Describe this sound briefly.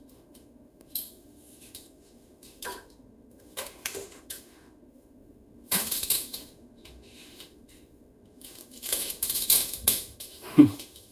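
A small plastic toy car clattering, knocking and scraping on a wooden floor as a kitten bats it and drags it by its string, in scattered bursts of rattles with quiet gaps between.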